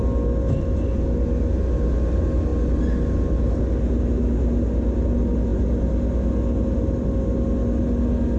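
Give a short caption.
Steady machinery drone: a continuous low rumble with several held hum tones over it that do not change.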